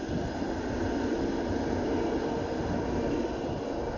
Soundscapes > Urban
Passing Tram 20
city, field-recording, outside, street, traffic, tram, trolley, urban